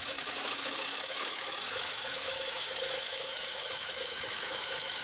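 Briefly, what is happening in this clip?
Electric jigsaw switched on and cutting through particle board, its reciprocating blade running with a steady rattling buzz.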